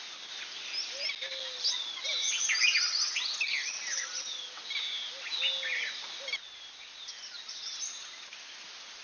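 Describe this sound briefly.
Several birds chirping and trilling over one another in a dense chorus.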